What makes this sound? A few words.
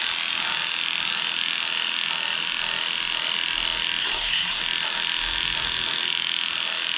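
hair clipper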